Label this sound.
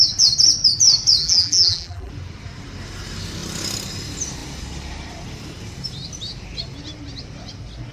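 white-eye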